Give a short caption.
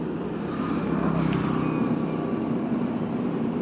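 Indian Railways electric locomotive and its passenger coaches rolling past below, a loud steady rumble of wheels on track that slowly fades as the train draws away.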